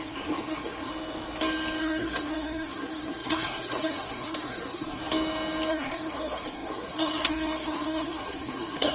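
Gustav Becker Westminster mantel clock striking the hour on its gong: one ringing strike of the same note about every two seconds, each sounding on into the next. Two sharp clicks come partway through and near the end.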